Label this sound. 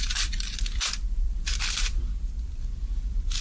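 snack packaging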